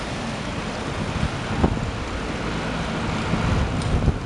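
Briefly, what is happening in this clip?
City road traffic heard from a moving bicycle: motor vehicles running alongside and passing.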